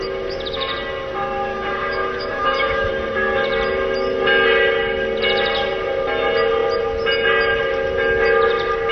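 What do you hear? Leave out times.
Church bells ringing: several bells struck one after another, each strike ringing on and overlapping the next.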